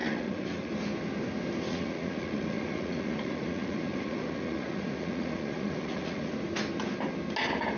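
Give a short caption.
Gas forge burner running with a steady roar, with scattered metallic clinks and taps as steel is handled at the forge mouth.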